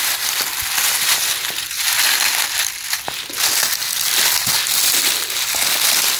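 Dry fallen leaves rustling and crackling as a hand brushes and scrapes them aside on the forest floor, with a few sharper crackles among the rustle.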